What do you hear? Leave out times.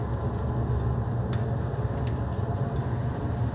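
Commercial kitchen noise: a steady low mechanical rumble, with scattered clinks and knocks of utensils and dishes.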